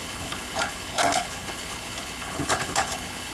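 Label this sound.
rubber bands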